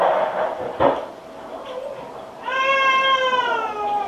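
A cat meowing: one long meow with a slowly falling pitch starting a little under three seconds in, after a short burst of noise and a knock about a second in.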